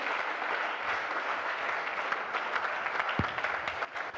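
Audience applauding, a steady patter of many hands clapping, with one dull thump about three and a half seconds in.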